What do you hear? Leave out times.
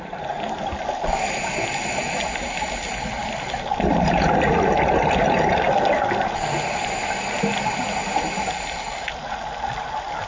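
Scuba diver's regulator breathing heard underwater.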